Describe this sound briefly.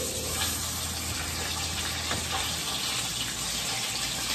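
Pork longganisa frying in a skillet in its own rendered fat: a steady sizzle, with a few light clicks of a utensil against the pan.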